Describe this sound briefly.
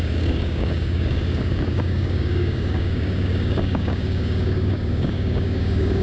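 Harley-Davidson Road King's V-twin engine running steadily at highway cruising speed, a low drone with a steady hum above it, mixed with road and wind noise.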